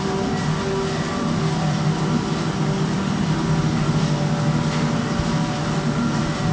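Corrugated cardboard production-line machinery running: a steady low hum with a few held tones over an even wash of machine noise.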